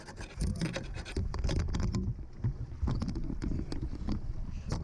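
Irregular clicks and knocks of gear or equipment being handled aboard a boat, over a low rumble.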